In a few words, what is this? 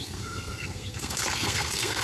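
water splashing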